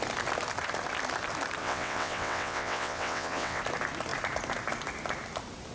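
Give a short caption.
Audience applauding.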